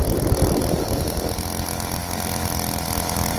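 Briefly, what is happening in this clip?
Earthquake MC43 cultivator's 43cc two-stroke Viper engine running while its tines work the soil, the engine note shifting and the loudness dipping and swelling as the load changes. The engine runs slower than expected, which the owner thinks may be only about a quarter throttle.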